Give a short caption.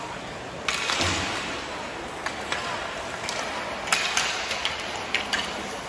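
Ice hockey game sounds: skates scraping on the ice and sharp clacks of sticks and puck.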